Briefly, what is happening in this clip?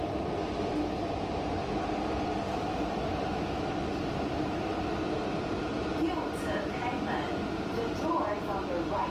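Taichung MRT Green Line metro train running steadily along the track, heard from inside the car: a continuous rumble of wheels on rails with a faint motor whine.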